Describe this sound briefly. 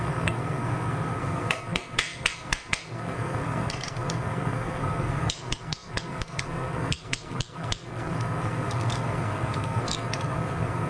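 A claw hammer taps a ceramic Pentium CPU held in the hand, in quick runs of sharp, light knocks with short pauses between runs.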